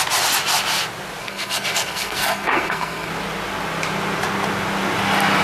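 Cardboard keyboard packaging rubbing and scraping as the box is handled, with a sharp knock a little under two and a half seconds in.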